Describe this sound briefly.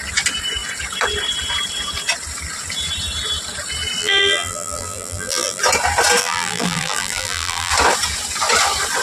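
Flat steel spatula stirring and scraping potato and carrot curry around a kadhai.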